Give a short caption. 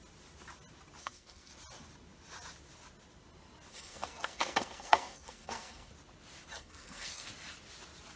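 Scattered tabletop handling sounds.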